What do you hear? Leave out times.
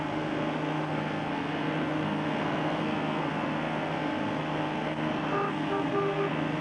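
Motorboat engine running steadily at a constant towing speed: a level, droning hum with the rush of the boat's wake and wind over it.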